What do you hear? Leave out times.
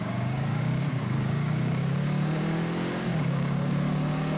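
2019 Yamaha R3's parallel-twin engine through an Akrapovič slip-on exhaust, accelerating from a standstill: the revs climb, drop at each upshift and climb again through several gears.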